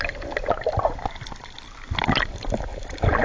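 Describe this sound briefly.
Water gurgling and sloshing close to the microphone in irregular bursts.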